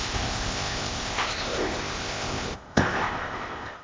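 Steady, rain-like rushing noise that drops out briefly near three seconds, comes back with a sharp start, then cuts off at the end.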